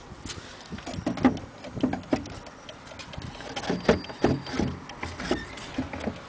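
Uneven knocks, clicks and rattles from a vintage Gustav Becker wall clock's brass movement and dial being handled.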